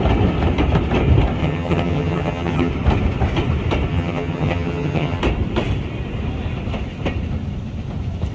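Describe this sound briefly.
A steam-hauled passenger train drawing near and passing close by.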